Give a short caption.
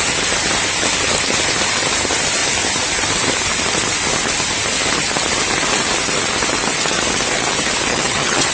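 Heavy rain falling steadily, splashing onto plant foliage and puddled ground.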